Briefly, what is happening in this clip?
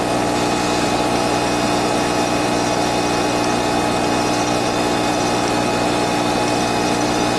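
A steady hum of several fixed tones over an even hiss, unchanging throughout.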